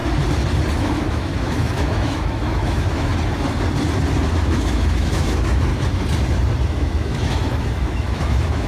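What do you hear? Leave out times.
BNSF intermodal freight train's cars, loaded with trailers and tank containers, rolling past close by.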